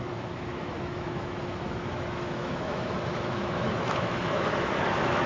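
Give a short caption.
Ride-on miniature live-steam locomotive running along a small-gauge track.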